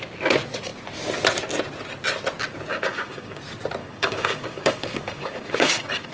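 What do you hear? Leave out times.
Hands handling objects at close range.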